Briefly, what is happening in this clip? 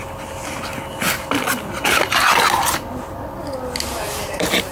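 A cardboard supplement carton being handled and opened, and a plastic capsule bottle slid out of it: scattered paper scrapes and clicks.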